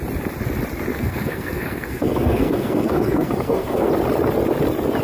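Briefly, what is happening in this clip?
Wind buffeting the microphone of a bike-mounted camera, mixed with the rumble of mountain-bike tyres rolling over a dirt road, swelling and easing several times.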